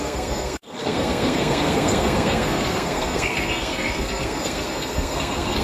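Outdoor morning ambience: a steady rushing background noise with short high chirps repeating a few times a second and a brief bird call about three and a half seconds in. The sound drops out for an instant just under a second in.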